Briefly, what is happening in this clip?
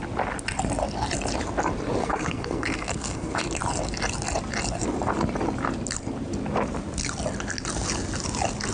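Close-miked chewing of dry gamtae seaweed sheets: a dense, irregular crunching and crackling of crisp bites and mastication that goes on without a break.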